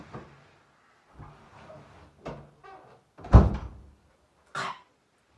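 Shuffling and handling noises, then one heavy thump about three seconds in and a short rustle about a second later.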